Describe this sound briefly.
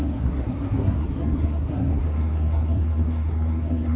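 Engine and road noise heard from inside a moving bus.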